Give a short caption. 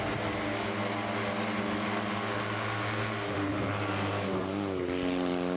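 Fiat 126p rally car's air-cooled two-cylinder engine running at held, steady revs through long stretches.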